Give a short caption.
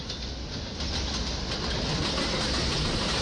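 New York City subway train on an elevated line approaching from a distance, growing steadily louder.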